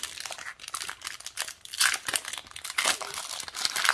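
Foil wrapper of a Pokémon booster pack crinkling in irregular bursts as it is handled and torn open.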